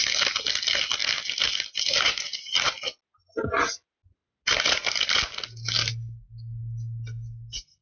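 A hockey card pack's wrapper being torn open and crinkled: a dense run of tearing and rustling for about three seconds, then shorter rustles around four and five seconds in. A faint low hum sits underneath near the end.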